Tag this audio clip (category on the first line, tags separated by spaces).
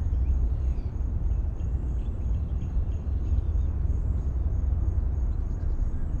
Soundscapes > Urban
birds cemetery distant-traffic field-recording insects morning nature neighborhood summer wind